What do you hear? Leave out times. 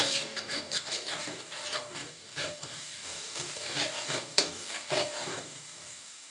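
A metal spatula scrapes and knocks against a metal wok, stirring ground chili, shallot and garlic paste frying in hot oil, which sizzles.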